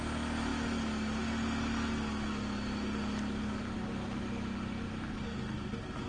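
Quad bike (ATV) engine running with a steady drone as it rides along a muddy trail.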